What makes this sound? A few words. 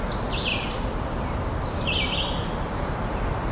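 birds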